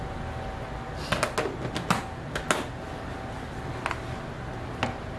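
Kitchen handling clatter: a quick run of light clicks and knocks, then two single taps, as a metal spoon, plastic tubs and a waffle on a wooden board are handled, over a steady background hum.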